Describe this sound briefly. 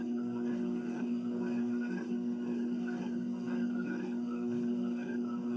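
Home exercise machine in use.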